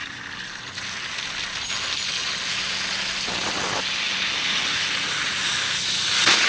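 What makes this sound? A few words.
water spray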